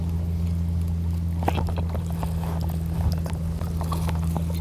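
Steady low drone of a distant boat engine over shallow sea water, with small splashes and clicks from about one and a half seconds in.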